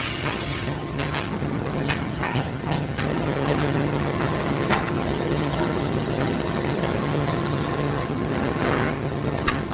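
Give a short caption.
Food-packaging machinery running in a meat-patty factory: a steady mechanical hum with a faint constant whine, broken by irregular clacks and knocks of machine parts and trays.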